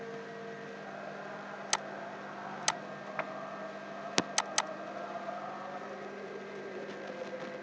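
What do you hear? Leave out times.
Computer mouse clicks.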